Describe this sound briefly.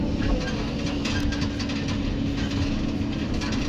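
Kobelco SK200 hydraulic excavator heard from inside its cab: the diesel engine and hydraulics run steadily.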